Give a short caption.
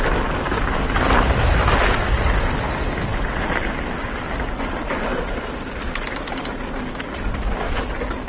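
Wind buffeting the microphone, with the tyre and frame noise of a mountain bike riding down a dirt trail.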